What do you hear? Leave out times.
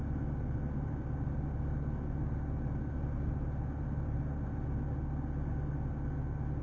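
Tecnam Astore's Rotax 912 flat-four engine and propeller running steadily at low power during the landing rollout, heard from inside the cockpit.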